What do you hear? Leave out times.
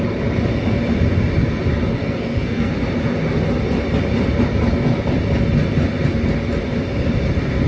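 Container freight train's wagons rolling past at speed: a steady rumble and clatter of wheels on the rails.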